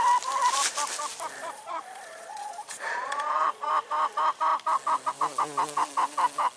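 Hens clucking: a rising call about two and a half seconds in, then a quick, even run of clucks, about five a second, that cuts off suddenly at the end.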